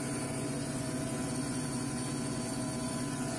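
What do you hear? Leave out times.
Front-loading washing machine running, its motor and turning drum giving a steady hum with several tones. The tones slowly rise in pitch and grow louder as the drum speeds up.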